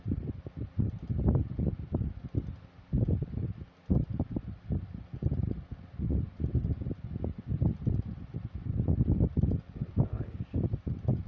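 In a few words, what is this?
microphone buffeting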